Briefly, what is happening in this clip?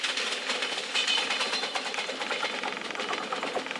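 Two coupled Siemens Desiro diesel multiple units passing at speed: a rushing rumble of wheels on rail with many quick clicks over the rail joints.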